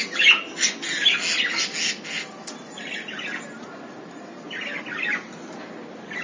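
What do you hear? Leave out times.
Cockatiels squawking and chirping in short, repeated calls, with sharp splashes of water from a bird bathing in a shallow plastic tub.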